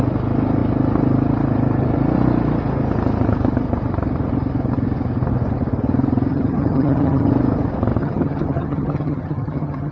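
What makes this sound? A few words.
engine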